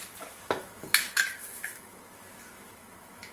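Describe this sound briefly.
Metal parts of a Schlage BE365 keypad deadbolt being handled and fitted back together: scattered clicks and clinks of metal on metal and on a wooden tabletop, irregular, with a few louder knocks.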